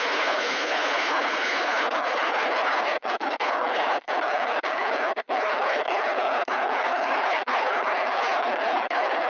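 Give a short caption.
A pack of dirt-track modified race cars running together at racing speed: a loud, steady engine noise from the whole field that holds level throughout.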